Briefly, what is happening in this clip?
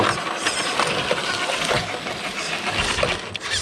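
Traxxas TRX-4 Defender RC crawler driving over loose rocks up close, its electric motor and geartrain whining while the tyres crunch and grind on stone.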